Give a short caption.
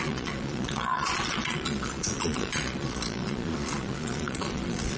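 Close-up wet eating sounds of beef bone marrow being eaten: quick mouth clicks, smacks and sucking.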